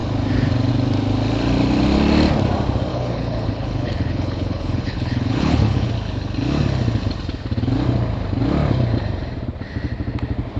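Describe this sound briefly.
Suzuki ATV's engine running under the rider, revving up and dropping back again and again as it pulls away and slows in traffic.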